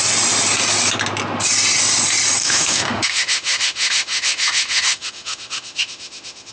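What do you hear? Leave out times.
A plastic spreader scrapes filler putty across a rusted steel plate in a quiet, steady rubbing.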